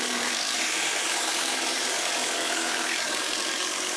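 Cordless drill-driver running steadily under load, driving a long screw down through a treated-timber top into a leg.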